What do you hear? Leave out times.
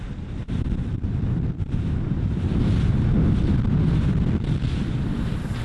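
Strong wind buffeting the microphone over the wash of the sea.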